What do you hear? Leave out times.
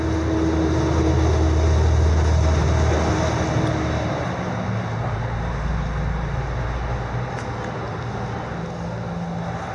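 A Boston terrier and a bulldog playing chase.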